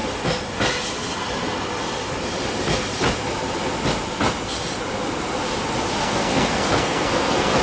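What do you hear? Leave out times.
JR Hokkaido 789 series electric train pulling slowly into the platform: a steady rolling rumble and hiss.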